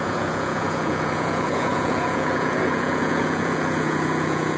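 A vehicle engine idling steadily, an even low hum with no revving or change.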